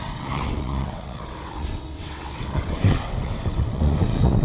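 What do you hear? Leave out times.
Electric RC helicopter (Align T-Rex 700 stretched to 800 size, Dominator 490kv brushless motor) flying overhead.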